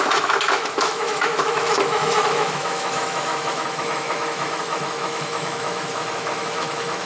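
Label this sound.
shredder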